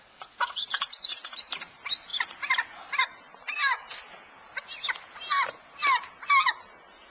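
Young bald eagle calling: a series of about a dozen high, thin chirping notes, each sliding down in pitch, growing louder toward the end.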